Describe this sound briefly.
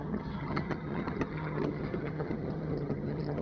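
Gusty wind rushing over the microphone above choppy lake water.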